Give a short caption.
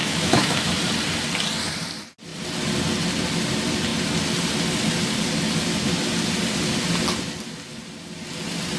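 Shrimp and minced garlic sizzling in hot oil in a wok, with a steady hiss.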